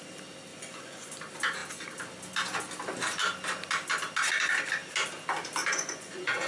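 Clinking, clicking and brief scraping of hard tools being handled at a knife-sharpening jig, beginning about one and a half seconds in.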